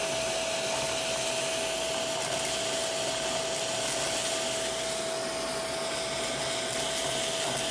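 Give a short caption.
Shark vacuum cleaner running steadily with its crevice tool, with a constant whine, sucking up a pile of sequins and paper confetti that crunch and rattle up the tool.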